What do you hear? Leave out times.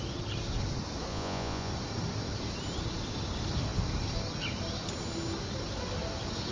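Summer meadow ambience: birds chirping repeatedly over a steady high buzz of insects.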